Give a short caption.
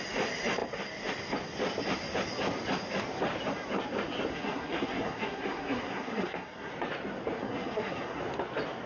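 Narrow-gauge steam locomotive 'Plettenberg' working, its exhaust beating in a steady rhythm over a hiss of steam.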